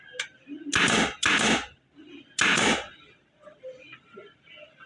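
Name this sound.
staple gun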